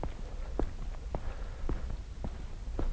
unfortuntely still not visible onthis google map, the laké has changed a lot. the water is now much higher and there is a promenade around the whole lake including several plattforms for boats. here I am walking on one of it coming from the stone floored lake side path.
soundmap d - social ambiences and topographic field recordings